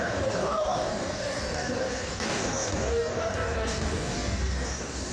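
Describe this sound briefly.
Boxing gloves striking focus mitts, a run of sharp padded smacks in quick bursts, with voices talking in the echoing room behind them.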